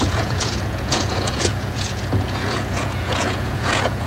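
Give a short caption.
A low steady machine hum, with irregular light clicks and rustles over it.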